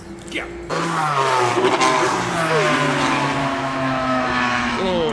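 Drift cars running on the track, starting about half a second in: engine notes falling in pitch as a car passes and comes off the throttle, with a second engine running steady underneath and another drop in pitch near the end.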